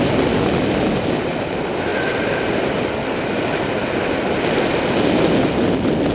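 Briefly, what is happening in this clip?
Motorbike engine running along a winding road, its note rising and falling as the rider works the throttle through the bends, under a steady rush of wind on the camera's microphone.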